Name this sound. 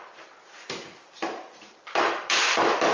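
wooden frame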